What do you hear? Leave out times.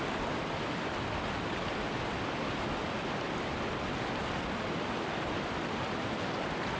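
Umpqua River water rushing, a steady, even wash of noise with no change in level.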